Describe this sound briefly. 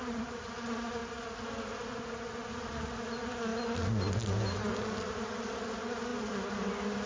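Honeybees and a violet carpenter bee buzzing steadily as they forage among blossoms, an even insect hum.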